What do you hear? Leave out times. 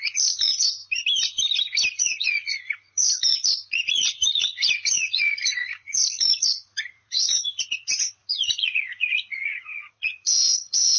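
Oriental magpie-robin (kacer) singing: a rapid, loud, near-continuous run of varied whistled phrases mixed with sharp, harsh notes.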